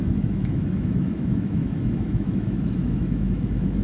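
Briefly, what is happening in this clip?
Cabin noise of a Boeing 737-700 descending to land, heard from a window seat by the wing: a steady, low rumble of its CFM56 jet engines and the airflow over the fuselage, with no change.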